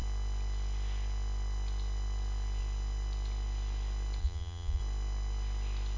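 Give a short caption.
Steady low electrical hum with a constant high-pitched whine above it, unchanging throughout.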